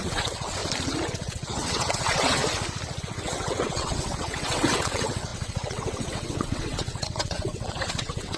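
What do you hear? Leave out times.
Irregular splashing and trickling water as plastic-bottle fish traps are lifted out of shallow muddy water and shaken out, with fish splashing.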